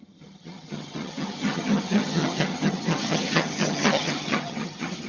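Steam locomotive working hard: sharp exhaust chuffs about four a second over steam hiss, fading in and then fading out.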